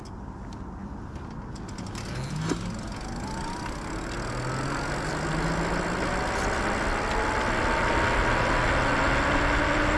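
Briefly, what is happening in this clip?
Lyric Graffiti ebike under way.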